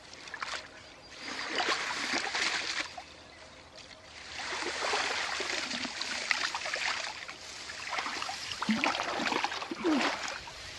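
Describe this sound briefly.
Water splashing and pouring off a wet fishing keepnet's mesh as it is hauled out of a lake, coming in several surges with short lulls between as each length is lifted.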